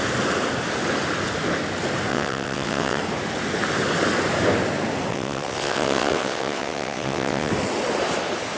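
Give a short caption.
Small waves breaking and washing up a pebbly sand shore.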